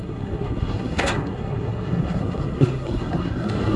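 Small outboard motor running at idle on a dinghy's stern, a steady low rumble with wind on the microphone, and a few light knocks and rattles, the sharpest near the middle.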